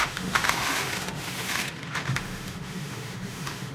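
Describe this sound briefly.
Mini craft iron sliding and rubbing over a diamond painting canvas under parchment paper, in irregular dry swishing strokes over a low steady hum.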